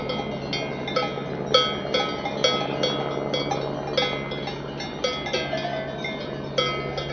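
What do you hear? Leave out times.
Bells on grazing livestock clanking irregularly, many overlapping strikes that ring briefly, over a steady low hum.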